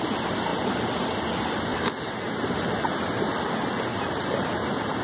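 Steady rushing of a waterfall and river.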